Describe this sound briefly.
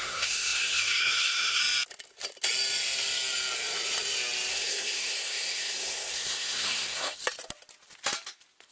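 Reciprocating saw cutting through the steel shell of an air compressor tank to slice one end off.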